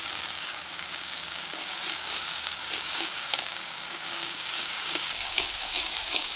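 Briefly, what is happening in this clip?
Cumin seeds and dried red chillies crackling in hot oil, with scattered sharp pops.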